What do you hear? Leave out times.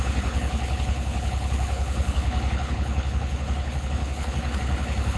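An engine idling steadily, with an even, low throb.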